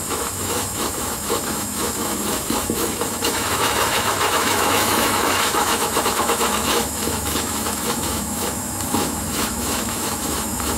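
Shaving brush scrubbing lather into a day's stubble on the face: a faint, fast, scratchy swishing of quick strokes, busiest in the middle.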